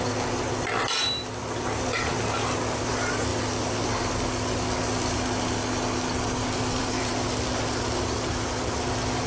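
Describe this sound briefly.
Mustard oil and spices sizzling in a non-stick frying pan over the steady hum of an induction cooktop.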